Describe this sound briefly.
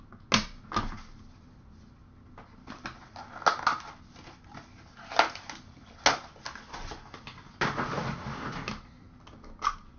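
Hands opening a cardboard box of hockey cards and handling the cards: scattered light clicks and taps of card stock and box.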